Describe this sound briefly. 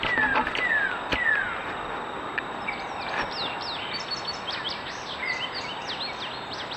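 Wild birds calling.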